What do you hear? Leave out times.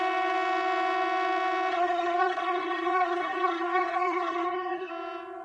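Norwegian civil defense siren sounding one long steady tone at a constant pitch.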